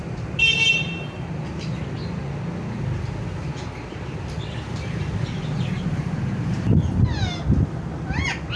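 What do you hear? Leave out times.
Parrot calling.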